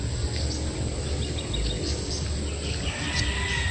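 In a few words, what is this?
rooster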